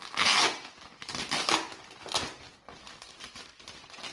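Thin plastic anti-static bag crinkling and rustling as a router is slid out of it: several loud crackly bursts in the first two and a half seconds, then fainter crackling.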